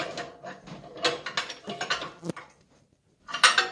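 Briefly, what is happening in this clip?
Ratchet clicking in runs of short strokes as it turns the centre bolt of a steel flywheel puller on an old two-stroke snowmobile engine, with metal tool clatter.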